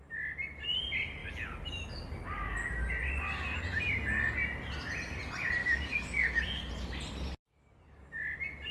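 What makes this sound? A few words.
birds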